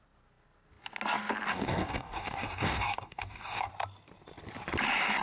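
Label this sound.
rustling leaves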